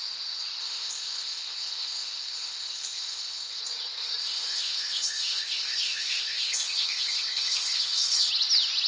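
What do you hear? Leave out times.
Steady high-pitched insect drone with songbirds singing.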